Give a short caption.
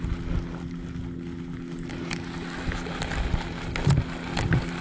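Steady hum of a boat motor.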